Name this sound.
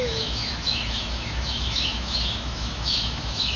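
mourning dove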